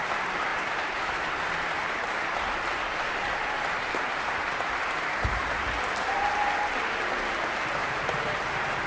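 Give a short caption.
Applause with a few cheering voices right after a string orchestra's final chord.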